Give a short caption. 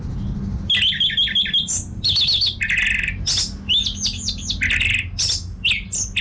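Orange-headed thrush singing in loud phrases of sharp, repeated notes that dip in pitch.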